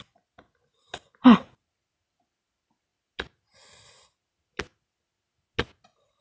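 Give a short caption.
Eating at a table.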